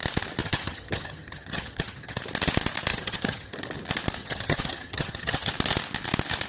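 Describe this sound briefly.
Ground fountain firework spewing sparks: a steady high hiss packed with a dense, continuous run of sharp crackling pops.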